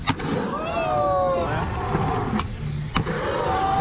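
Skateboard on concrete: a sharp clack of the board hitting the ground just after the start, wheels rolling, and another sharp clack about three seconds in. Voices rise and fall in between.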